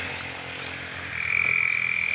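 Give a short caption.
Small animals calling.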